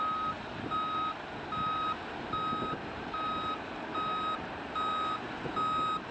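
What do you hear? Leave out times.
Volvo L150H wheel loader's diesel engine working under load.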